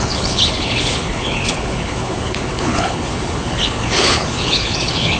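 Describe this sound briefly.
Outdoor ambience of songbirds chirping over a steady background hiss.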